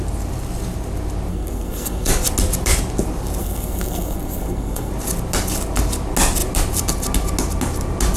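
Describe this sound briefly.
Hands pressing and folding soft, tacky bread dough on a silicone baking mat.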